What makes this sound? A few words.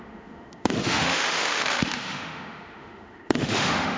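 firework cake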